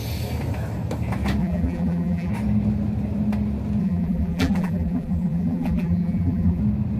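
Train running, heard from inside the carriage: a steady low rumble, a steady hum that sets in about one and a half seconds in, and a few sharp clicks and knocks scattered through.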